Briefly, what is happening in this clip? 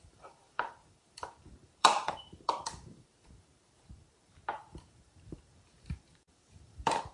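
Stainless-steel wire potato masher mashing sugared sliced strawberries in a ceramic bowl.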